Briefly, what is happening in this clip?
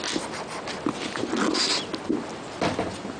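A pug puppy and an adult pug playing on a wooden floor: the puppy mouths and chews a plastic toy amid sniffing and the clicking and scrabbling of paws.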